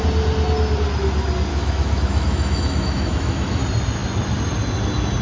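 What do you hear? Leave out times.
Diesel locomotive drawing a passenger train slowly into the platform.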